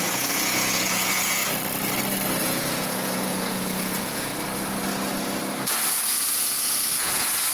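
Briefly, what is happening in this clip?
Electric-motor-driven single-shaft shredder (Chudekar CS 5) running with a steady hum.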